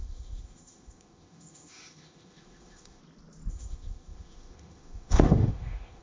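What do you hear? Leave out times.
A northern cardinal on a seed feeder right at the microphone: low bumps and rustles as it moves on the seed.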